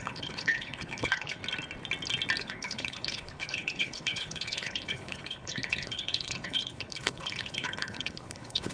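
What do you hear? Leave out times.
Tempura-battered ostrich heart deep-frying in hot oil in a cast-iron skillet.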